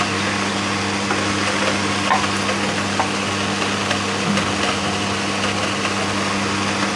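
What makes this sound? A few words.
hum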